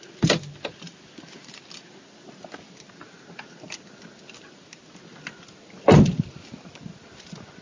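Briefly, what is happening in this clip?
Keys jangling and small clicks and knocks of handling inside a BMW E39 saloon.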